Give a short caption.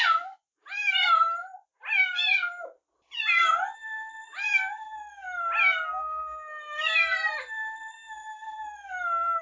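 A young kitten mewing.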